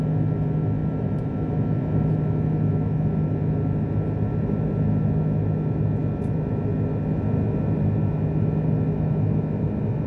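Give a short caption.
Jet airliner cabin noise: the engines and rushing air make a steady, loud drone with a strong low hum.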